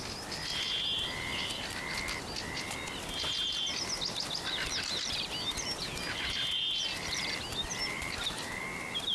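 Birds calling: one repeats a short, arched note every half second or so, with higher trills every few seconds and scattered scratchy chirps, over a faint steady background hiss.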